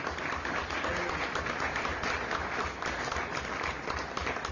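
Audience applauding: many hands clapping together.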